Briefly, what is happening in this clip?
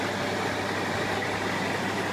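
Lincoln SA-200 Pipeliner engine-driven arc welder running steadily, its engine and generator holding a constant speed with a deep, even hum.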